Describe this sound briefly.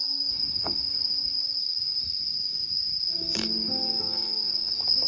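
Crickets trilling steadily and without pause, with a few sharp clicks and knocks over it.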